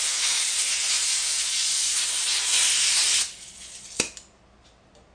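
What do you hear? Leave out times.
Compressed-air blow gun hissing as it blows out small carburetor parts fresh from the ultrasonic cleaner.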